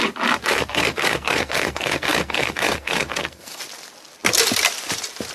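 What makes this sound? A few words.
hand saw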